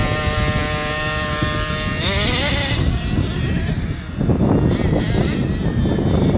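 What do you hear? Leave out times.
Small nitro glow engine of a CEN Genesis RC monster truck idling with a steady high-pitched tone.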